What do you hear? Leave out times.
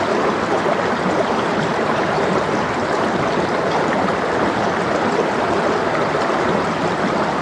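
Shallow, clear stream flowing steadily over a bed of pebbles and stones, a continuous burbling rush of water.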